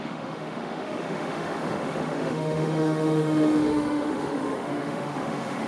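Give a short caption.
Steady road traffic: vehicle engines and tyres running, with horns sounding now and then.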